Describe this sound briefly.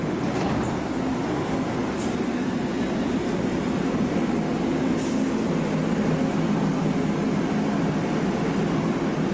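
MARTA rapid-transit train braking into an underground station.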